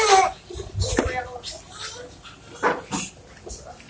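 Baby crying: a drawn-out wail that breaks off about half a second in, followed by quieter short whimpers and a light click.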